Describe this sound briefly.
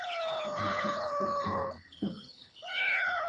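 Kitten meowing over and over: a long drawn-out cry.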